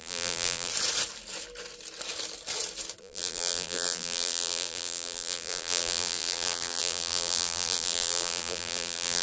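Plastic mailing bag crinkling and rustling as hands handle it and work at its opening to pull out a plastic-wrapped kit, in a continuous series of small crackles.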